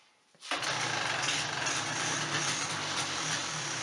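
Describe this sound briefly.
1996 Polaris Sportsman 400's two-stroke engine being pull-started with the recoil starter.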